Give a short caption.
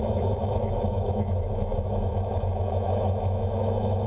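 Onboard vehicle engine running, with wind and road noise.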